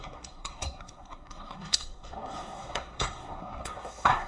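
Metal spoon clicking against ceramic soup and rice bowls during a meal, with chewing, and a louder clatter of the spoon in the bowl near the end.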